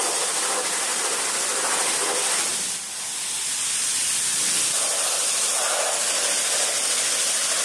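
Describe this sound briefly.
Pressure washer jet spraying water at a 1/5-scale gas RC buggy's chassis and knobby tyres and the concrete floor.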